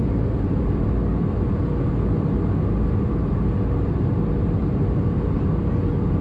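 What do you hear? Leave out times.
Steady cabin drone inside an Airbus A320-214 in flight: engine and airflow noise as a dense low rumble with a constant hum on top, unchanging throughout.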